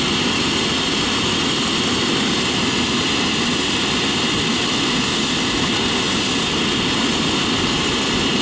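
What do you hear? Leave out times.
Eurocopter EC135 T2+ helicopter running on the ground with its rotor turning: the steady whine of its twin Turbomeca Arrius 2B2 turboshaft engines over the rotor noise.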